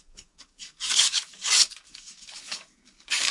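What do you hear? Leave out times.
Sheet of lined notebook paper being sliced by the D2 steel blade of an Ozark Trail folding knife.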